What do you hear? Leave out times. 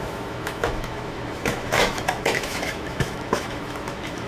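Handling and opening a cardboard trading-card blaster box: scattered crinkles, clicks and cardboard scrapes as the box is opened and its insert and foil packs are pulled out.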